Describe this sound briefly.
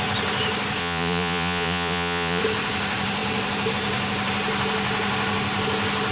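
Laboratory two-stage reciprocating air compressor (MP 203 air-water-cooled test set) running steadily on its electric motor, a continuous even running sound, pumping air into its closed-off air receiver to build pressure.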